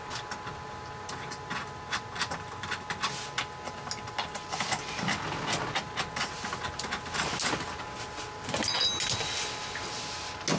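Light metallic clicks and taps of a metal cell-interconnect strap and terminal hardware being handled and fitted onto lithium battery cell terminals. A busier run of clicks comes about eight and a half seconds in, and louder knocks come near the end.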